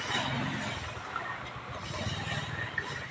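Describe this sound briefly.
Corn kernels being raked across a concrete drying floor.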